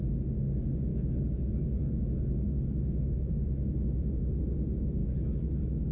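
Steady low rumble of cabin noise inside a Boeing 737-400 in flight: its CFM56 engines and the airflow heard through the cabin, even and unbroken.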